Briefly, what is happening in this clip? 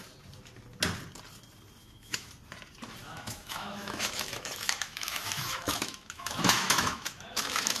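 Cardboard toner carton being opened and the copier toner cartridge pulled out of its plastic bag: a few knocks and cardboard scrapes.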